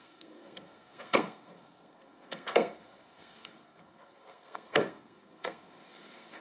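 A steel chisel pressed down by hand into Baltic birch plywood, paring the corner of a routed groove square. Three loud sharp snaps and a lighter one as the edge cuts through the plies, with small clicks between.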